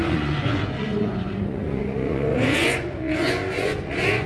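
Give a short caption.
A drift car's engine revving hard, its pitch repeatedly rising and falling as the driver works the throttle through the slides. Its tyres squeal as they spin and smoke.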